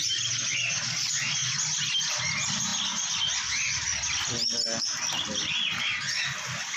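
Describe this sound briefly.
A flock of caged lovebirds chattering, with many overlapping high chirps running on without a break.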